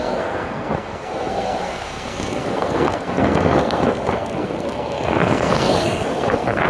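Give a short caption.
Wind rushing over a camera microphone on a moving bicycle.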